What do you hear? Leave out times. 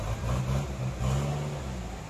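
JCB backhoe loader's diesel engine running close by.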